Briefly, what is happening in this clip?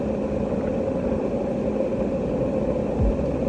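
Steady mechanical hum of a running motor, even throughout.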